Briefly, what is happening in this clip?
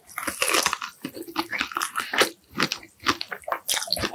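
Close-miked eating: a person biting and chewing food, with a dense run of sharp, wet mouth clicks and smacks.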